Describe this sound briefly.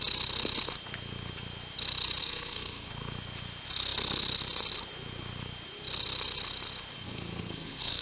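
Domestic cat purring.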